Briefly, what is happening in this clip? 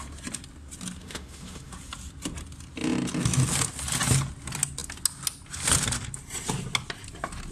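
Irregular clicks, knocks and rustles of computer cables and a monitor being handled on a wooden desk while a screen is plugged in, over a steady low hum.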